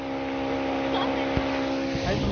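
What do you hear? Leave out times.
A steady mechanical hum holding one low pitch throughout, with scattered voices of people around.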